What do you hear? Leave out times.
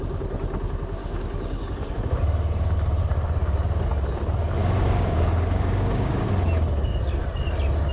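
Motorcycle engine running steadily while riding, with a strong low-pitched drone.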